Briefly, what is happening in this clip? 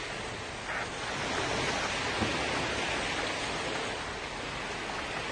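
Sea waves and wind blowing across the microphone.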